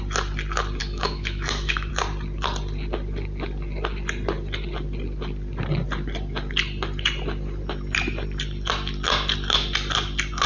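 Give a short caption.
Close-up mouth sounds of a person eating raw green chillies and fried pakoras: crisp bites and wet chewing in a quick, irregular string of crunches.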